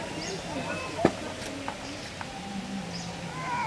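Indistinct voices of people talking in the background, with a single sharp click a little over a second in and a couple of lighter ticks after it.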